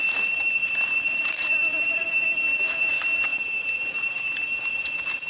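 Steady high-pitched insect drone, one unbroken whine with overtones, with scattered faint clicks and crackles over it.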